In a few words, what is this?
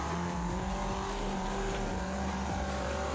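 car engine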